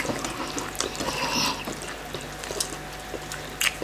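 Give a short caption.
Close mouth sounds of people eating roast chicken by hand: chewing, lip smacking, and meat being pulled off the bone. Many small wet clicks run all through.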